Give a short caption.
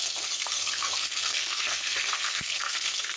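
Freshly added chopped okra deep-frying in hot oil: a steady, dense sizzling crackle.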